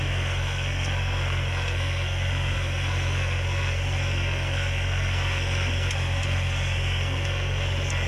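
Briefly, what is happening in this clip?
Engine of a Sakpattana FourJet self-propelled boom sprayer running steadily as it drives through the crop, spraying.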